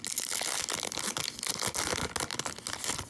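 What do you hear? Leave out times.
Wrapper of a 2018 Topps Gallery baseball card pack being torn open and crinkled by hand.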